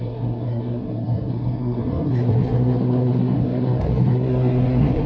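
A motor engine running steadily with a low hum, growing gradually louder, with a couple of faint clicks over it.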